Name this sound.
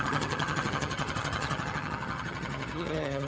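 plate compactor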